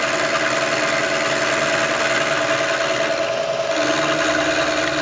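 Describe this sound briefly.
Vertical milling machine running.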